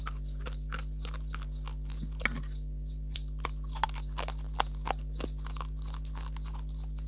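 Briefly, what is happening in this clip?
Close-up crunching and chewing of dry, chalky clay chunks (multani mitti).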